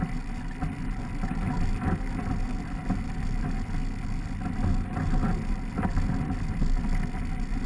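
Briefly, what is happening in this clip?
Wind buffeting the microphone of a handlebar-mounted camera on a mountain bike rolling down a snowy track, with the crunch of the knobby tyre on snow and the rattle of the bike over the bumps.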